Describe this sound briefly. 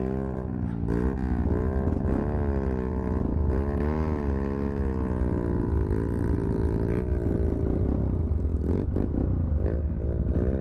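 Trail motorcycle engine revving hard in repeated surges.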